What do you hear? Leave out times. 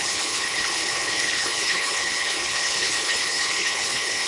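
Sawmill band saw running and cutting through a large log: a steady hiss with a constant high whine.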